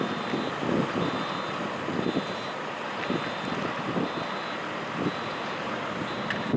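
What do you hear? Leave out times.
JCB 510-56 telehandler backing up.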